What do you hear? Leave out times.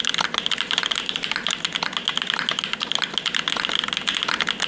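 Steady, fast typing on a gasket-mount 60% custom mechanical keyboard with lubed, filmed Konpeitou switches on a leaf-spring polycarbonate plate and double-shot ABS keycaps: a dense run of keystrokes.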